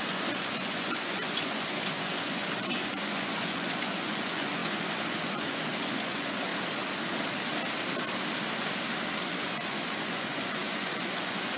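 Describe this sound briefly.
Steady rain falling during a thunderstorm, an even hiss, broken by a few scattered sharp ticks of something striking a hard surface.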